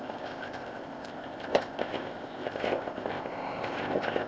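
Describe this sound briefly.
Moving vehicle carrying the team.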